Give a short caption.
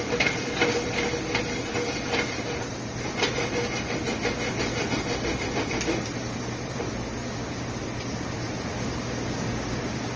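Shrimp and chopped garlic sizzling in hot olive oil in a skillet on a gas burner: a steady frying hiss.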